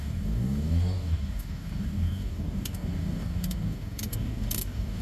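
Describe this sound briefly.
Mitsubishi 4D56 four-cylinder diesel engine running with its valve cover off and rocker arms exposed.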